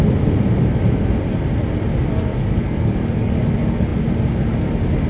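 Airbus A380's Rolls-Royce Trent 900 turbofans at climb power after takeoff, heard inside the cabin over the wing: a steady low roar with a faint steady hum.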